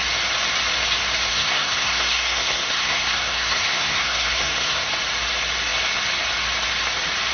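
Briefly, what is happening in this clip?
Chicken pieces frying in hot oil in a pan, a steady sizzle, with a few light clicks scattered through it.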